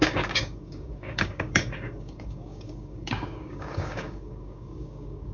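Handling noise on a worktable: a few short clicks and rustles as small objects are picked up and moved, over a steady low hum.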